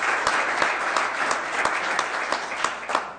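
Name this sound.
applause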